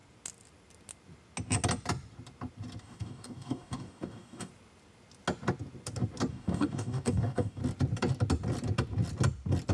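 Ratchet wrench clicking rapidly as a bolt on the dash bracket is turned, in two runs: a short one starting about one and a half seconds in and a longer, denser one from about five and a half seconds in.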